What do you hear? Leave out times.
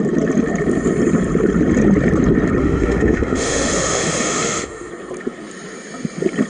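Scuba diver breathing through a regulator underwater.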